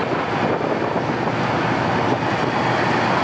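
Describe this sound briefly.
Liebherr R974B HD-EW high-reach demolition excavator at work: its engine and hydraulics run steadily while the demolition tool breaks concrete, with scattered sharp knocks and cracks.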